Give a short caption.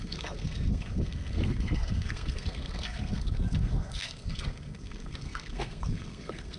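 Seawater lapping and trickling around the bamboo fish pen, with scattered small clicks and splashes over a low, uneven rumble.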